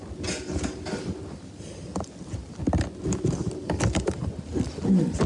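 Handling noise from a phone microphone: scattered clicks, rubbing and knocks as the phone moves against a shirt, with a loud bump near the end as it is swung up.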